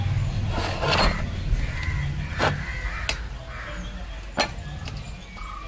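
Small peeled potatoes dropped one by one into a stainless steel bowl, giving several sharp knocks a second or so apart.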